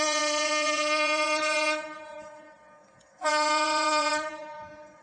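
Meter gauge diesel locomotive's horn sounding twice: a long blast of about two seconds, then a shorter blast of about a second.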